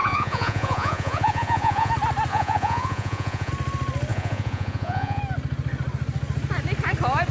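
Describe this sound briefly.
Small motorboat engine running steadily with an even low pulse, with people's voices over it.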